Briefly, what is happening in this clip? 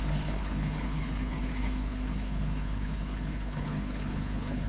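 Kubota LX2610 compact tractor's three-cylinder diesel engine running steadily while the tractor works its loader and grapple.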